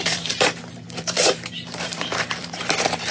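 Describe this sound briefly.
Plastic zipper storage bags crinkling as they are handled, pulled from their cardboard box and pressed into a wooden bag organizer, with irregular taps and rustles throughout.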